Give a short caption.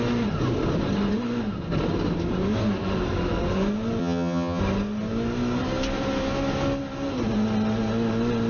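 Citroën C2 R2 Max rally car's 1.6-litre four-cylinder engine at racing revs, heard from inside the cockpit. It holds high, steady revs along the straights, and its pitch drops and climbs again several times as the driver lifts and shifts gears for corners, over continuous tyre and road noise.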